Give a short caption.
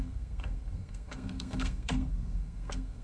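Light, irregular typing on a computer keyboard: scattered key clicks, a few slightly louder than the rest.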